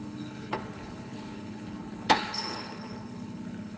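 An old Flohrs traction elevator car travelling in the shaft with a steady low hum. A light click comes just under a second in, and a sharp metallic clack with a short high ring comes a little past halfway.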